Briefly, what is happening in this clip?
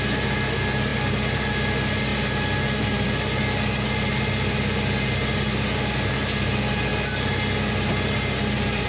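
Tractor engine running at a steady speed, driving a New Holland round baler through its PTO shaft as the baler picks up hay.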